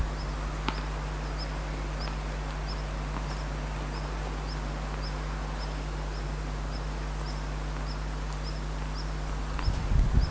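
Outdoor ambience: a steady low hum with a faint, high chirp repeating about twice a second, one light knock about a second in, and a brief low rumble near the end.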